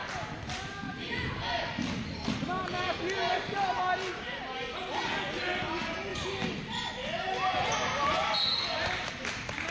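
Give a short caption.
Basketball dribbled on a hardwood gym floor during play, among overlapping, indistinct voices of players and spectators in a large gym.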